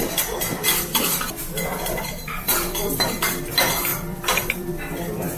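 Clinks and taps of utensils against ceramic dishes at a dining table, scattered irregularly, with one sharper clink a little before four seconds in.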